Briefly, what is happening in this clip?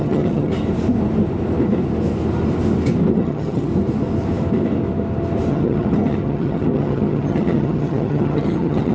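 KiHa 220 diesel railcar running on single track, heard from inside the car behind the cab: a steady rumble of engine and wheels on rail, with scattered clicks over rail joints.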